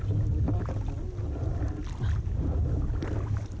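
Wind rumbling on the microphone of a kayak-mounted camera, with water lapping and splashing around the kayak on open lake water.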